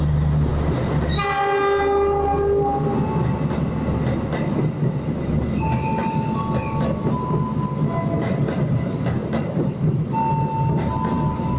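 A long-distance passenger train's stainless-steel coaches rolling past at speed, with a steady rumble and wheels clattering over the rail joints. The locomotive's horn sounds once, about a second in, for about a second and a half. In the second half, thin high tones come and go, changing pitch in steps.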